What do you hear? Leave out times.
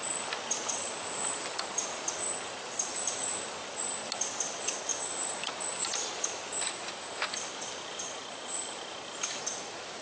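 Scattered sharp clicks and crackles of a small blacktail deer's steps on dry leaves and twigs, over a faint, high, thin chirping that keeps breaking off and starting again.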